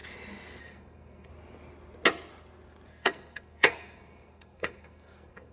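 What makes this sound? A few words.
wrench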